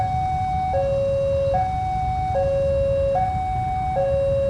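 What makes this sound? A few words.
level crossing alarm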